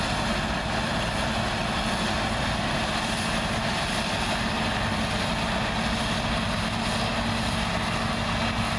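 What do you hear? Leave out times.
New Holland TC54 combine harvester at work: its diesel engine and threshing machinery running steadily under load as it cuts the crop, a constant drone with a hiss over it.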